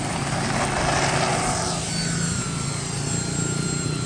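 Propeller and motor of a foam RC model plane whining in flight, swelling briefly about half a second in as the plane passes.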